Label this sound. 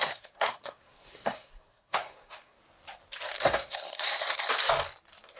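cardboard box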